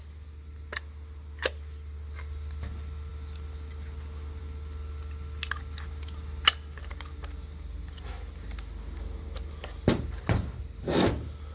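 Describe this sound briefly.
Scattered sharp metal clicks and clunks from a 1967 Oldsmobile Rochester Quadrajet four-barrel carburetor as it is handled, turned over and set down on a concrete floor, over a steady low hum.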